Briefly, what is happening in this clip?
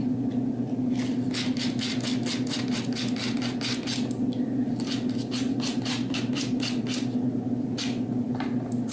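Sandpaper rubbing on baked polymer clay: spells of rapid, scratchy strokes.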